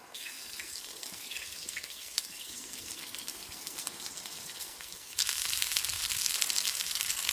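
Leaf lard melting in a small fry pan over a campfire, a faint fine sizzle and crackle. About five and a half seconds in it turns to a much louder, steady sizzle of small pieces of rabbit frying in the hot fat.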